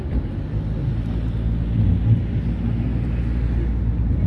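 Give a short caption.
Outdoor ambience: a steady low rumble with a low engine hum that comes and goes, and faint voices in the background.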